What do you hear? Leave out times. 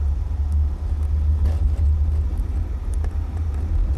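The 1965 Alfa Romeo Giulia Spider Veloce's 1600 twin-cam four-cylinder engine is driving on the road, with the open car's heavy low rumble underneath.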